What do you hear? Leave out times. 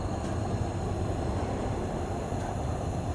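Coleman Model 200 pressure lantern burning, with the steady rushing hiss of its pressurized fuel burning at the mantle. A few faint ticks are heard as it is handled.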